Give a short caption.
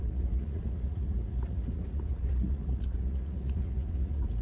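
Car driving over a rough dirt trail, heard from inside the cabin. The engine and tyres make a steady low rumble, with scattered knocks and rattles from the bumps.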